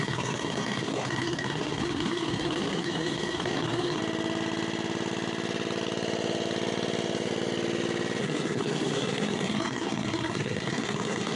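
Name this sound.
tractor engine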